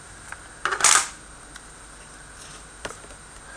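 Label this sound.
masking tape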